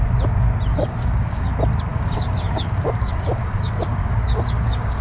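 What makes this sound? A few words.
chicks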